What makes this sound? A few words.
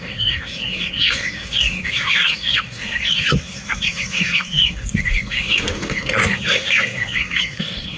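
chickens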